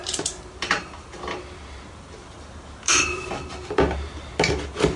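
Scattered metallic clicks and clinks from an adjustable spanner being handled on a radiator valve, with one sharp clink about three seconds in.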